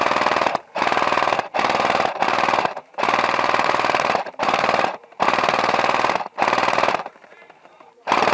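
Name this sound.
airsoft gun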